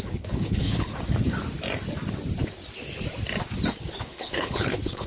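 Pigs grunting over and over in short, irregular calls, with a few higher squeals, the noise hungry pigs make until they are fed.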